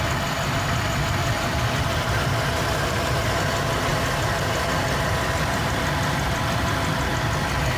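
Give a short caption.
Ford 5.0 liter EFI V8 idling steadily, with a fast, light ticking over the running engine. The owner, chasing a misfire, thinks the tick comes from under the valve covers.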